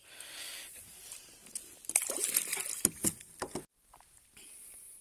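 Water splashing and sloshing against a kayak as a large fish held in a metal lip grip moves in the water, with a cluster of splashes and knocks around the middle. About three and a half seconds in it cuts off abruptly, leaving fainter water noise.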